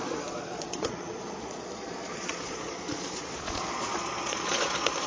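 Gas canister stove burner running with a steady hiss under its pot of water, which is steaming. A few light clicks and taps are heard, mostly near the end.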